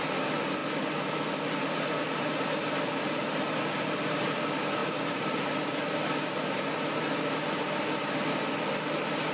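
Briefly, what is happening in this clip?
Single-engine light aircraft's engine and propeller droning steadily in cruise flight, heard from inside the cockpit.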